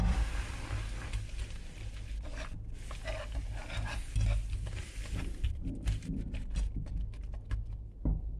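Wire whisk stirring a thick flour-and-milk tuna mixture in a nonstick frying pan, over a soft sizzle that fades in the first couple of seconds. The whisk knocks against the pan three times and clicks quickly against it near the end.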